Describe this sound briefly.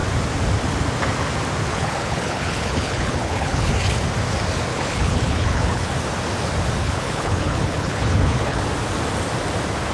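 Gusty cold winter wind blowing through the bare branches of an old hackberry tree: a steady rushing with low rumbling buffets of wind on the microphone.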